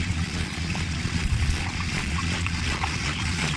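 Steady low rumble of wind on the microphone over quiet water sounds around a canoe, with a few faint light ticks.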